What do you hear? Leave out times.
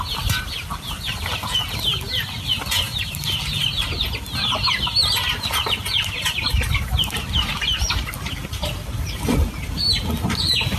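Chickens peeping and clucking in rapid runs of short, high, falling peeps, with the crackle of a dry-grass fire burning under a metal grill grate.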